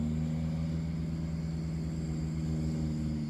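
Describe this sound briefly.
Truck engine heard from inside the cab, running steadily under load on a mountain climb.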